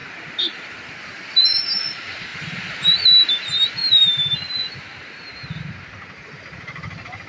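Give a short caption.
Swollen, fast-flowing floodwater rushing past a concrete bridge pillar, a steady hiss.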